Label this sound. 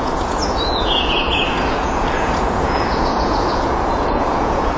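bird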